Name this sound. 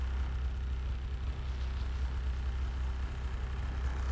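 engine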